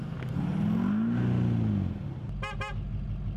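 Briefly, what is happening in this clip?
Pickup truck engines revving hard under load, one truck pulling another out of a snowy ditch on a tow strap; the pitch climbs and falls several times.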